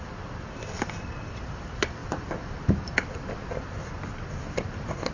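Glass spice jars and containers being handled and set down on a tabletop: a string of sharp clicks and small knocks, about ten in all, from about a second in.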